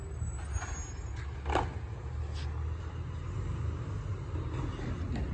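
Recycling garbage truck's diesel engine running down the street: a steady low rumble. A short, sharp noise comes about one and a half seconds in.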